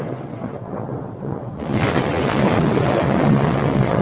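Thunder rumbling continuously over a rain-like hiss. It dips briefly, then swells back louder about two seconds in.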